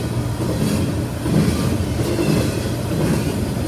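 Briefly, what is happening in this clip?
Freight train passing close by.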